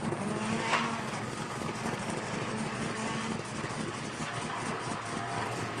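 Square-body Chevrolet pickup's engine idling as the truck rolls down the trailer ramps, with a single sharp clank about half a second in.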